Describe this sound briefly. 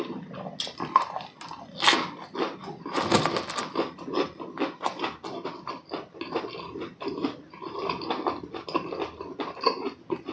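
Close-miked chewing and crunching of a deep-fried croquette with a crisp breadcrumb crust, in a continuous run of small crackly bites and chews.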